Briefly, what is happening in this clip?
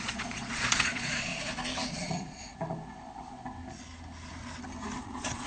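Paper and cardboard rubbing and scraping, with scattered sharp clicks and taps, as a sheet of paper and a cardboard box are handled.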